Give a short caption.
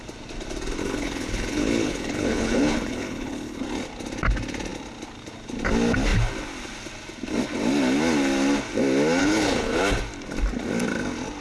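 Dirt bike engine revving up and down as it is ridden along a woods trail, with a few sharp knocks and clatters.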